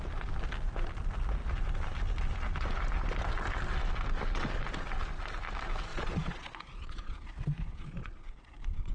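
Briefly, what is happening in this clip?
Heavy wind buffeting on the microphone while cycling, with a dense crackle through it.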